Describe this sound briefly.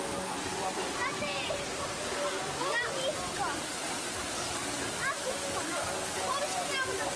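Steady rush of falling water with a constant babble of many people's voices and shouts over it.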